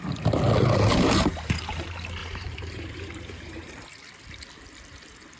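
Water splashing in a plastic tub for about a second, starting about half a second in, then trickling that fades away over the next few seconds.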